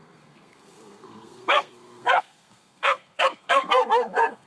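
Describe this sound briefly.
Dogs barking in short, sharp yaps during tug-of-war play over a stick, in quick runs of two to six with pauses between.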